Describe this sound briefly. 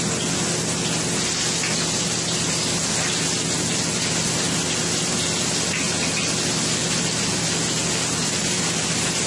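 Flour-dredged butterfish fillets sizzling in hot oil in a stainless steel skillet.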